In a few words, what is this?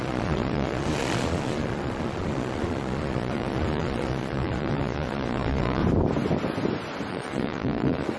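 wind and surf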